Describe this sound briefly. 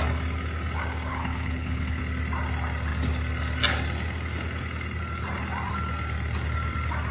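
Caterpillar 935 loader's diesel engine running steadily.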